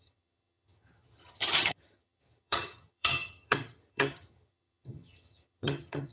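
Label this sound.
spoon and bowl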